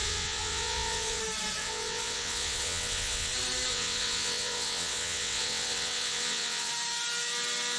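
Palm router running at high speed under a router table, a steady high whine with overtones whose pitch wavers and sags slightly as the bit cuts the edge of a plywood board fed across the table.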